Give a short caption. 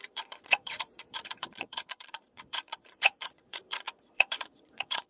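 Ratcheting wrench clicking rapidly as it runs a nut down a bolt through a wooden frame.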